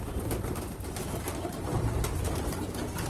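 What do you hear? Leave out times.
Racing pigeons cooing in a loft, a steady low wavering murmur, with scattered sharp clicks and taps throughout.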